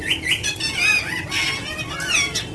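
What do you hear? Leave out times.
Several Alexandrine parakeets calling and chattering: short high-pitched whistles and squawks that sweep up and down, one after another, over a steady low hum.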